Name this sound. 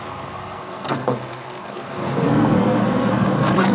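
boat engine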